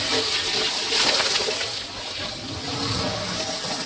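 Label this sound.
hose spray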